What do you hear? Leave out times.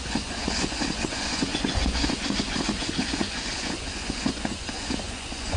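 Oxalic acid vaporizer crackling and popping as it pushes out vapor.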